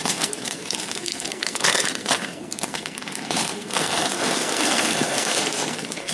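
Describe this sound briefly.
Clear plastic wrappers of squishy toys crinkling in irregular bursts as the packets are picked up, shifted and set down.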